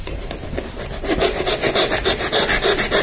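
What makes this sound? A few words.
knife on cardboard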